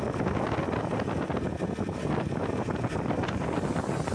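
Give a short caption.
Wind rushing and buffeting on the microphone of a moving scooter, loud and steady, with the ride's engine and road noise underneath.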